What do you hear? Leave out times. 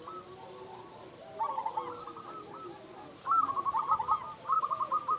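Zebra dove (perkutut) singing.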